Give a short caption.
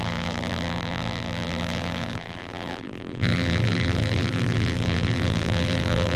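Gasoline chainsaw cutting lengthwise along a log, its engine pitch wavering as it loads up in the cut.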